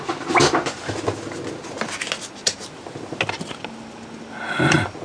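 Handling of a paper waterslide transfer sheet as it is taken out and laid down on a mat: two sharp knocks in the first second, then a run of small clicks and rustles.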